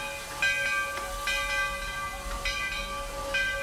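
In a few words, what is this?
locomotive bell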